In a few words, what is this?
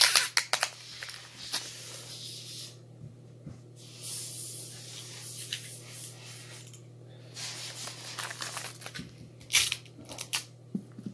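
adhesive tape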